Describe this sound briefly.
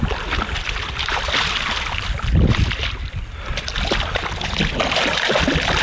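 A hooked bluefish thrashing and splashing at the surface of shallow water as it is brought in by hand.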